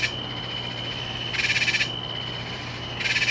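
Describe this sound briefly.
Night animal chorus.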